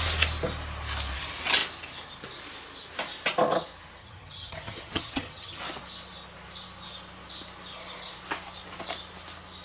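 Cardboard shipping carton being opened and unpacked: flaps rustling and short crackles and knocks as the packed boxes are handled, loudest about one and a half and three and a half seconds in. A low hum stops about a second in, and faint bird chirps come through behind.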